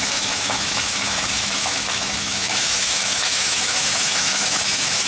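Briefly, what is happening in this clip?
Freshly chopped pirandai (veld grape) stems and whole garlic cloves sizzling in hot sesame oil in a clay kadai: a steady, dense frying hiss.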